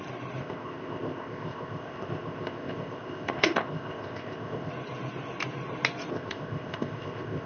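Steady fan-like hum, with a few light clicks and taps from a mobile phone's plastic housing and small parts being handled: a louder knock about three and a half seconds in and three small clicks a couple of seconds later.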